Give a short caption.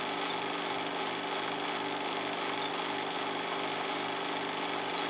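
16mm film projector running steadily, its motor whirring and the film chattering through the gate at an even, rapid rate.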